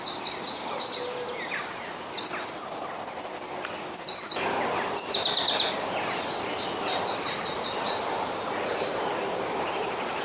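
Several songbirds singing at once, fast repeated trills and chirps overlapping one another, over a steady faint hiss of open-air background noise.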